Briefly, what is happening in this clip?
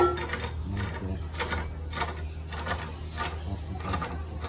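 Bosch GCO 220 cut-off machine's quick-clamp vise being worked by hand, its threaded lead screw turned and slid to make a run of irregular metal clicks and ratcheting rattles.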